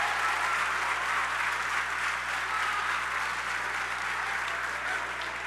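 A large hall audience applauding, the clapping slowly dying away.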